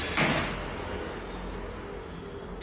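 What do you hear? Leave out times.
Cordless drill running in two spells.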